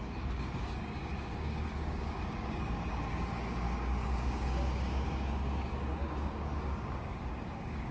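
Freight train of slag-laden hopper wagons, hauled by a GR12 diesel locomotive, rumbling steadily along the track as it moves away. The rumble is deep and continuous.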